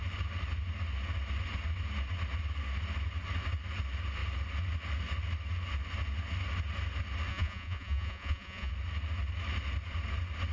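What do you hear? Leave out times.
Motorcycle cruising at a steady speed, heard from a camera mounted behind its windscreen: an even, loud rush of wind and engine noise with no clear change in engine speed.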